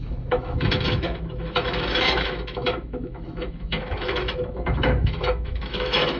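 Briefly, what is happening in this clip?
Ratchet strap being tightened over a round hay bale on a wooden trailer deck: a long run of irregular ratchet clicks and rattles.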